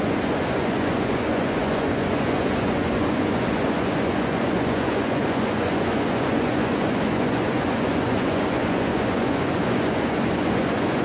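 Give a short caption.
Monsoon rain falling steadily, an even hiss with a thin, steady high-pitched tone running over it.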